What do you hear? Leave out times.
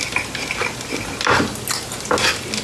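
A metal fork clicks and scrapes against a wooden plate as food is scooped up, with chewing sounds in between.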